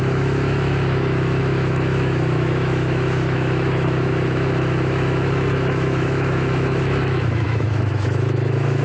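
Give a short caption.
Small quad bike (ATV) engine running steadily under the rider, with tyres rolling over gravel.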